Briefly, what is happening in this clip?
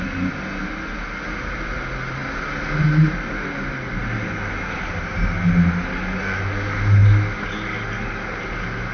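Go-kart running at speed on an indoor track, heard from the driver's seat. The motor's pitch rises and falls through the corners, with a steady higher hum underneath.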